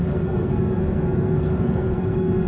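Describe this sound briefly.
Cabin noise of an Airbus A330 rolling along the runway after landing: a steady low rumble from the engines and the ride on the runway, with a steady hum running through it.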